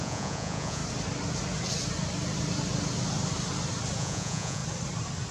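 Steady road traffic noise: a constant low engine rumble under an even hiss, with no single event standing out.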